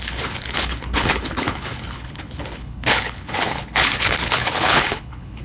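Stiff, textured shoebox wrapping paper crinkling and rustling in repeated bursts as it is pulled aside and out of the box by hand, with a sharper crackle about halfway through.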